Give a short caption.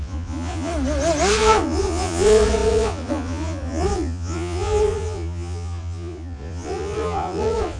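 Engine of an aerobatic radio-controlled model airplane in flight, its pitch rising and falling again and again as the throttle is worked through 3D manoeuvres.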